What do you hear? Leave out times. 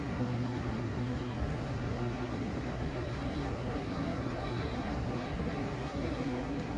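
Steady electrical hum and fan noise from a running variable frequency drive and its control panel.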